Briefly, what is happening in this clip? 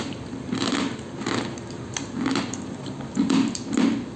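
Dry edible clay (koksol) crunching as it is bitten and chewed close to the microphone.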